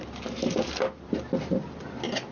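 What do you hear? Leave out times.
Wrapping paper crinkling and rustling as hands wrap and tie jute twine around a paper-wrapped parcel, with scattered light taps and knocks on a wooden tabletop.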